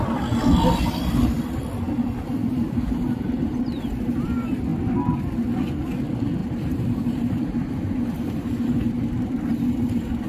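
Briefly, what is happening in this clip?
Steady rumble of a motor vehicle moving along a road, with wind and road noise.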